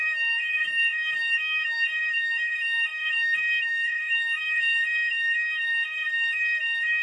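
Fire alarm sounders going off in full alarm, triggered by a smoke test of an addressable smoke detector: one high steady tone together with a two-tone warble alternating about four times a second.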